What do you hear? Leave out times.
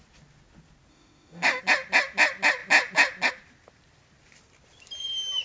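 Mallard-style quacking: two drawn-out quacks.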